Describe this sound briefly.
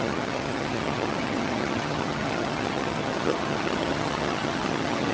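Steady rushing wind noise.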